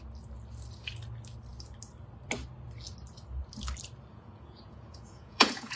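Wooden spoon stirring soup in a stainless steel cooker bowl: liquid sloshing and dripping, with scattered light knocks of the spoon against the bowl and a sharper knock near the end.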